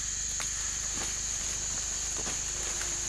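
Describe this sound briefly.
A steady high-pitched chorus of forest insects, with scattered snaps and rustles of a person moving through leafy undergrowth.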